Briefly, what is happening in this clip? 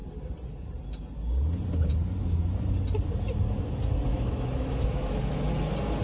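Engine of a 1967 Ford F250, an inline-six (a 300 cubic inch.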